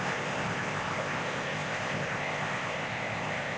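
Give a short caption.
A self-propelled forage harvester chopping maize, with the tractor hauling the silage trailer alongside: a steady heavy machinery drone with a held hum.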